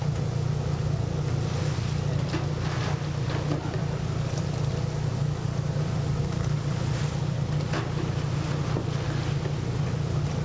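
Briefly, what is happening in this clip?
Steady low mechanical hum from a commercial deep-fryer station, with the noisy hiss of battered bugak frying in hot oil.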